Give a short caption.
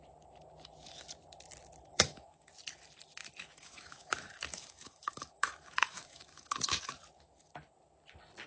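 Clear red slime squeezed and peeled out of a ridged plastic container, giving sticky crackling and popping clicks as it pulls away from the plastic.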